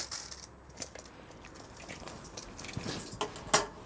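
Tape measure being handled and its blade pulled out across a tabletop: scattered small clicks and rustles, with two sharper clicks near the end.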